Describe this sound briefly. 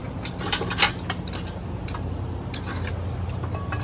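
Metal grill tongs scraping and clinking hot charcoal briquettes across the charcoal grate of a Weber Jumbo Joe kettle grill, arranging the coals against one side. There are scattered sharp clinks.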